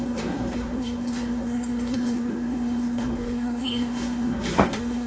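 Melted butter and bacon fat sizzling in a skillet, a steady crackle of many small pops, over a steady low hum. One sharper click about five seconds in.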